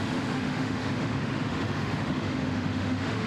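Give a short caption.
BNSF double-stack container train.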